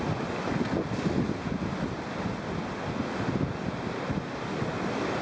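River rapids rushing and splashing around a raft, with heavy wind buffeting the microphone.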